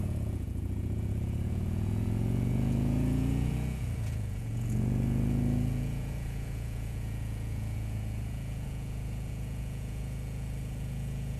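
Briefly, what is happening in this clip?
Harley-Davidson touring motorcycle's V-twin engine pulling away and accelerating through the gears.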